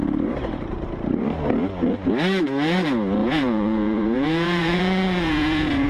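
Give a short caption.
Dirt bike engine heard from the rider's helmet, revving up and down again and again as it is ridden over rough ground. There are two busy stretches of rising and falling revs with steadier running between. Wind rumble on the helmet-mounted microphone runs underneath.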